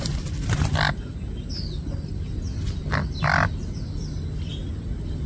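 A steady low rumble with a few short animal calls and faint high bird chirps.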